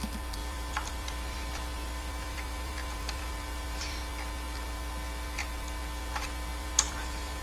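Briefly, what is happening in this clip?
Steady electrical mains hum with a faint higher steady tone. A few isolated sharp clicks are spread through it, from input presses while navigating menus.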